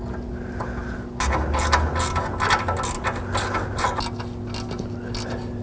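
Hand ratchet wrench clicking rapidly and unevenly as bolts are run in, starting about one and a half seconds in. The bolts are threading in freely.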